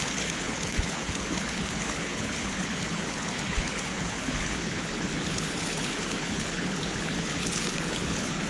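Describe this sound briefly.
Small mountain stream rushing steadily over rocks, with a few faint crackles from the wood campfire; the rush shifts in tone a few times.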